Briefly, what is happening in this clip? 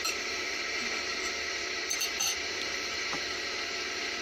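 Forks and tea glasses clinking against plates and saucers.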